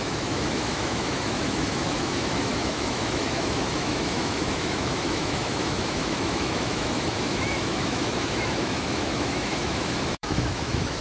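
Rain-swollen river water pouring over a stone check-dam spillway and rushing over rocks: a steady, loud rush of water, with a momentary cut-out near the end.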